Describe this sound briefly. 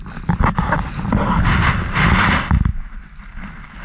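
Rustling and crackling of leafy brush and dry leaves being pushed through, with scattered sharp snaps and steps in the grass.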